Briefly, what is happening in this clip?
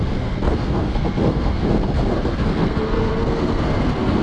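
Yamaha R1 sport bike's inline-four engine running at highway speed under heavy wind noise on the camera microphone.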